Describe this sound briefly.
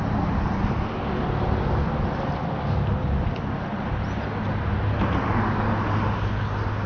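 Road traffic: a steady low rumble of passing vehicles.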